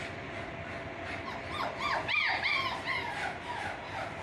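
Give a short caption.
Six-week-old Russell terrier puppies yipping and whimpering in play.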